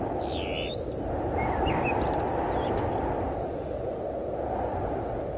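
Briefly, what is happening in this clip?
Outdoor nature ambience.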